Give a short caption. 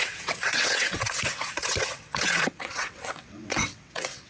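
Metal spoon scraping and clicking against a plastic mixing bowl as egg yolks are beaten with sugar, the gritty sugar rasping under the spoon; a quick run of strokes.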